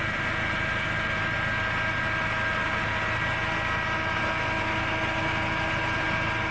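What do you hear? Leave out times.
Car driving: a steady hum with an even rush of road noise.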